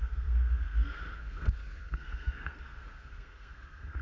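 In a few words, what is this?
boat engine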